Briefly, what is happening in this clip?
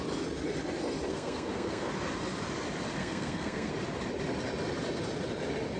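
Freight cars of a CSX mixed-manifest train rolling past close by: a loud, steady rumble and clatter of steel wheels on rail.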